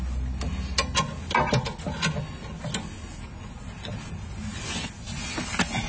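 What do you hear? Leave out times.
Scattered metal clicks and knocks of a tool and gloved hand working at a car's rear disc-brake caliper and its bolts.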